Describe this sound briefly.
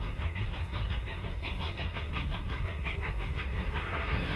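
Narrow-gauge K-36 2-8-2 steam locomotive working a freight train, its exhaust beating in a fast, even rhythm over a low rumble.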